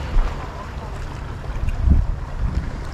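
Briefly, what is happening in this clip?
Wind buffeting the microphone in gusts.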